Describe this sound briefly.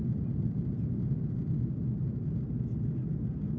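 Airbus A330-300 cabin noise in flight, heard from a window seat over the wing: a steady, deep drone of engine and airflow noise that holds even throughout.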